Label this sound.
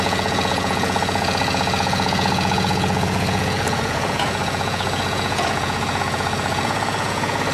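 excavator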